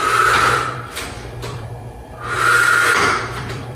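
A woman breathing hard from exertion, with two forceful breaths about two and a half seconds apart. It is huffing and puffing while holding a plank and lifting a leg.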